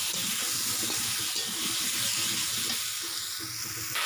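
Potato pieces sizzling as they fry in hot mustard oil in a metal kadai, with a metal spatula scraping and clicking against the pan now and then. Just before the end the sound cuts abruptly to a louder, steady hiss as water goes into the hot pan.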